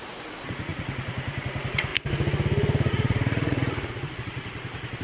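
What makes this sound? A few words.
vehicle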